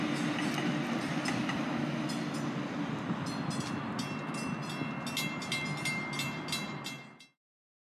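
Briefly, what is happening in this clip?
DART light-rail train passing a grade crossing, its wheels clicking over the rails as its rumble slowly fades, with the crossing bell ringing in regular strikes.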